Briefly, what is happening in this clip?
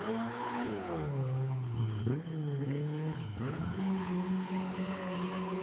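Rally cars being driven flat out past the spectator one after another. Their engines rev hard, and the pitch climbs and drops sharply with each gear change and lift, with tyre noise in the corners.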